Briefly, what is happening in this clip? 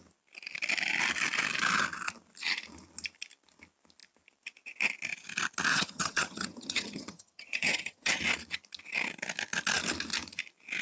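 A knife blade scraping over scored bars of dry soap, shaving off small cubes and crumbs with crisp crunching. It comes in repeated strokes and bursts separated by short pauses.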